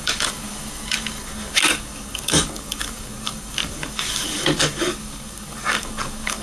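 Plastic CD jewel case being handled and closed: a scatter of sharp plastic clicks and taps, the loudest about two and a half seconds in, with a cluster of clicks around five seconds as the lid snaps shut.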